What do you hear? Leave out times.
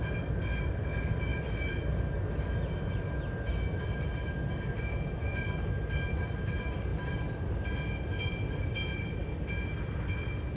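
Steady low outdoor rumble with a thin, constant high-pitched whine of several tones above it.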